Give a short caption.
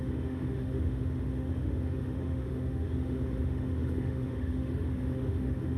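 Bombardier Dash 8-400's turboprop engines and propellers running steadily on the ground, heard from inside the passenger cabin as a loud, even drone with several steady tones.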